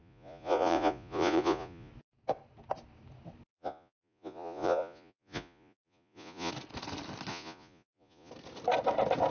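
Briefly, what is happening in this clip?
A run of kitchen-restocking handling sounds: clear plastic bins and lids clicking, tapping and knocking on a stone countertop.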